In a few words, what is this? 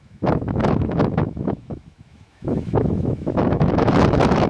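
wind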